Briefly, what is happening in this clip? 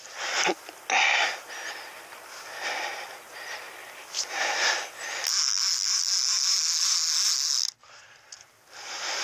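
Fishing reel working against a large hooked black carp: irregular clicking and whirring.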